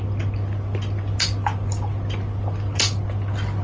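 Eating sounds from a 98-year-old man eating curry: chewing with scattered small mouth clicks and smacks. Two sharp clicks stand out, about a second and a half apart. A steady low hum runs underneath.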